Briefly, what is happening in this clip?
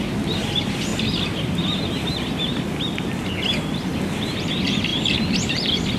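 Many small birds chirping in short, quick high calls throughout, over a steady low background rumble.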